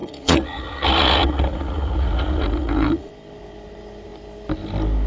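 A sharp metal clunk at the lathe, then a low rumbling as the tailstock is slid along the lathe bed. The rumbling stops about two and a half seconds in and comes back after a click near the end.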